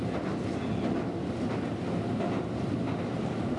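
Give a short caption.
Inside a Konan Railway Konan Line electric train car running at speed: a steady rumble of wheels on the rails, with faint wheel clicks over rail joints now and then.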